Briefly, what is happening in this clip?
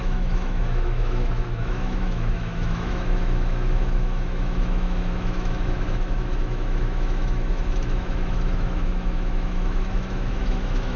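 An old John Deere loader tractor's diesel engine running steadily under way, heard from inside its cab.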